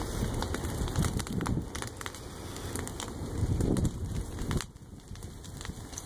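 Dry prairie grass and brush burning, the fire crackling with many sharp pops over a low rumble of gusting wind on the microphone. The rumble drops away suddenly about four and a half seconds in.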